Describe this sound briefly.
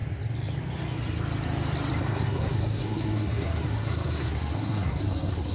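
Edible-nest swiftlets twittering.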